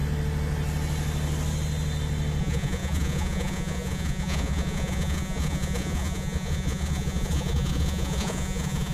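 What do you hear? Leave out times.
Shotcrete spraying rig running steadily as it sprays concrete onto a rock slope: a deep, even engine drone with a hiss over it.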